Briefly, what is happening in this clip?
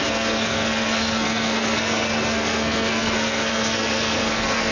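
Cardboard baler machinery running: a steady, even mechanical noise with a constant low hum.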